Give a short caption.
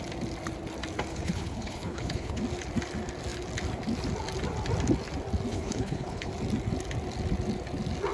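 Rumble of a bicycle ride on an asphalt street, mostly wind and movement noise on the microphone.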